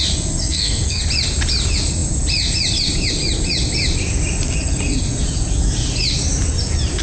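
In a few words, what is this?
birds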